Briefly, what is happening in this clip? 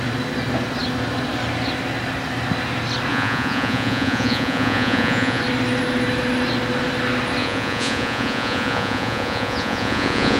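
Amtrak passenger train running away down a street-running track laid in the pavement, a steady rumble with a constant hum and faint scattered clicks.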